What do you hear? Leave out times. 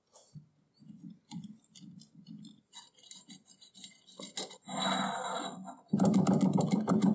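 Light metallic clicks and scrapes of hand work on a stopped metal lathe, an Allen key turning cap screws in a faceplate fixture.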